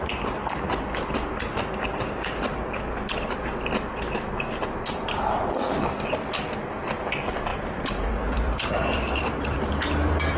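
Close-miked mukbang eating: a person chewing and smacking on intestine stew, with many small wet clicks. About halfway there is a loud slurp of ramen noodles, and near the end a longer slurp of broth from a bowl.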